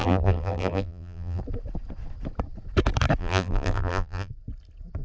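Water splashing and sloshing close to the microphone, in two bouts of rapid splashes: one at the start and another from about two and a half seconds in.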